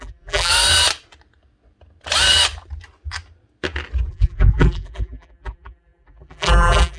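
Hikoki DV18DBXL brushless cordless drill run in short trigger bursts, its motor whirring up and down four times, the last two close together. A cluster of sharp knocks and clicks comes about halfway through. The drill's low gear slips because the gearbox housing is stripped.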